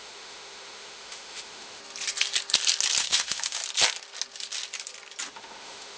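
A trading-card pack wrapper being torn open and crinkled in the hands: a burst of crackling and rustling lasting about three seconds, with a sharp snap near its middle.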